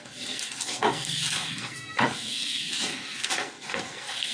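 Plastic squeegee rubbing and scraping across self-adhesive vinyl sheet on a counter slab, pressing the sheet flat in strokes, with three sharp clicks.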